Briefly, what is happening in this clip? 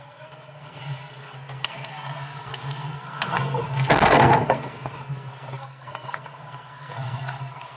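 Ice skate blades carving and scraping on the ice rink, over a steady low hum of the arena.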